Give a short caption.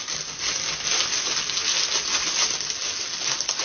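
Packaging crinkling and rustling in continuous, irregular handling as a boxed hip flask is unwrapped by hand.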